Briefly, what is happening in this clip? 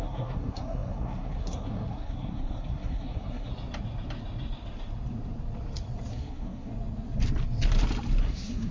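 Steady low rumble of engine and road noise heard inside a pickup truck's cab while driving.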